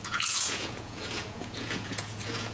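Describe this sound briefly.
Close-up mouth sounds of someone eating potato chips: several sharp crunches.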